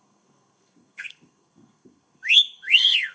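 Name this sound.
cockatiel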